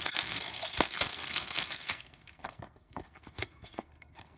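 Cardboard Garbage Pail Kids vinyl-figure blind box being torn open by hand: a crinkly tearing rustle for about two and a half seconds, then a few light clicks and taps as it is handled.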